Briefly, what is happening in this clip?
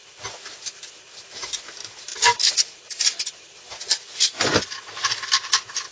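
Hands handling wires and small metal parts: scattered sharp clicks and taps, with short bouts of rustling and scraping, as ring terminals and wires are fitted to an aluminium panel.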